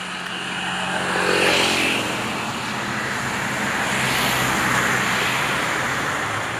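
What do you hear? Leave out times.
Road traffic passing close by: vehicles go by one after another, each swelling and fading.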